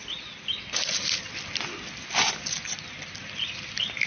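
Dry fallen leaves crunching and rustling in short crackly bursts, about a second in and again near the middle, as a hand gathers brittle tamarind pods from the leaf litter, with one sharp click near the end.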